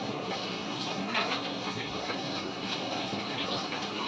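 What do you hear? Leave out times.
Curry simmering in a covered aluminium pot on the stove: a steady hiss.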